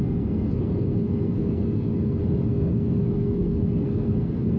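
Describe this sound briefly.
Steady cabin noise of a jet airliner on approach, heard from a window seat over the wing: a low, even rumble of airflow and turbofan engine with a constant hum running through it.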